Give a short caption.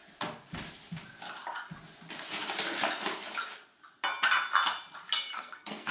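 Kitchen utensils clinking and scraping as flour is scooped out of its bag to be measured: an irregular run of knocks, scrapes and rustles.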